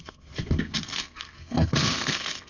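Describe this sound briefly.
Clear plastic packaging crinkling and rustling, with irregular light knocks, as a bagged hairbrush and other packaged items are picked up and moved about.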